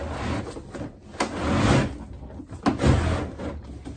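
A plastic toy wardrobe being pulled out of a cardboard box: cardboard scraping and rustling in three pushes, with a couple of sharp knocks as the plastic case bumps the box.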